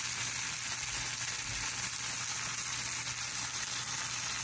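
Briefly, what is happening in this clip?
Onions, tomatoes and bacon frying in oil in a pan.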